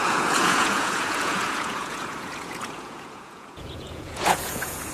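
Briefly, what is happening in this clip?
Calm seashore.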